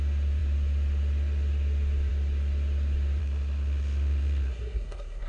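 The 2003 Toyota Corolla's 1.8-litre four-cylinder engine idling, a steady low hum that drops in level and turns uneven about four and a half seconds in.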